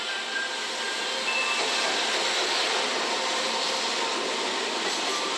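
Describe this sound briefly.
JR Freight EF210 electric locomotive and its container wagons passing.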